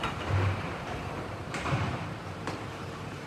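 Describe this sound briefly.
Hydraulic excavators demolishing a building: diesel engines running under irregular clanks, scrapes and crashes of rubble.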